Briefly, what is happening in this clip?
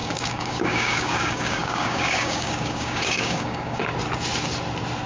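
Thin plastic packaging and a deflated vinyl beach ball crinkling and rustling as they are handled and unfolded, with a few sharp crackles.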